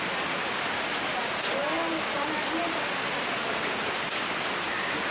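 Steady rain falling: an even hiss, with a few sharper ticks of drops striking close by.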